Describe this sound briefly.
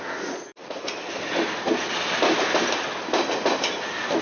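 Sri Lankan diesel power set running along the track.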